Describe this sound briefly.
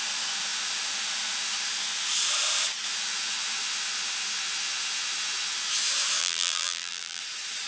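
Belt grinder running, its abrasive belt grinding a small steel block.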